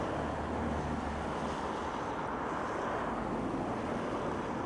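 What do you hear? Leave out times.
Class 60 diesel locomotive hauling a freight train as it approaches.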